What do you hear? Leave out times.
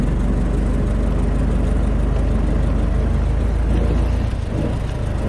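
1920 Ford Model T truck's four-cylinder flathead engine running steadily while the truck is driven, heard from the seat.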